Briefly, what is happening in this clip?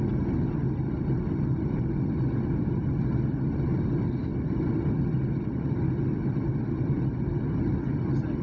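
Steady cabin drone of a jet airliner on its descent, heard from a seat beside the wing: engine and airflow noise, loud, low and even throughout, with a steady low hum.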